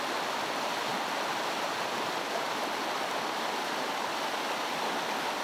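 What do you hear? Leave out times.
Mountain stream rushing over rocks in small rapids: a steady, loud rush of water.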